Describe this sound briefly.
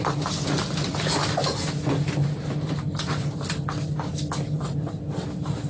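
Bedding rustling and being handled.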